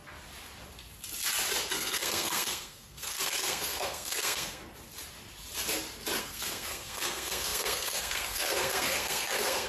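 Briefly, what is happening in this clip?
Cling film crinkling and crackling as it is pulled off the roll and handled, with irregular bursts and several sharp snaps.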